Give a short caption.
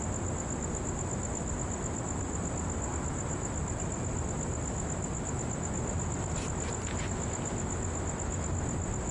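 Insects trilling: one steady, high-pitched chirring.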